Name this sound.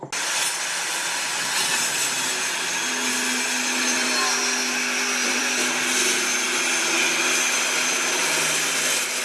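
circular saw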